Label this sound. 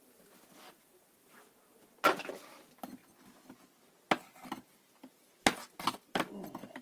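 knocks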